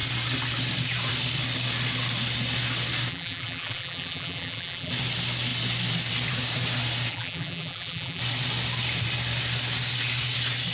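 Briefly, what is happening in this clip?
Tap water running into a stainless steel kitchen sink while hands rinse something under the stream.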